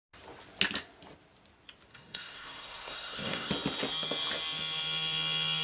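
A few clicks, then a small handheld rotary tool fitted with a thin cutting disc is switched on about two seconds in: a whine that rises briefly as the motor spins up, then runs steadily.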